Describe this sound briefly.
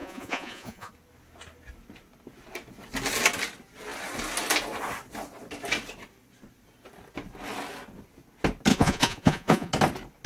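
A closet organizer drawer being handled and fitted onto its white roller drawer rails.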